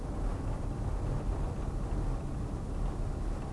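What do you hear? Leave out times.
Steady low rumble of a Fiat Uno's engine and tyre noise while driving, heard from inside the cabin.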